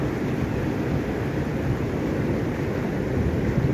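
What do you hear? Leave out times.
Steady rush of a fast-flowing river over rapids, with no breaks.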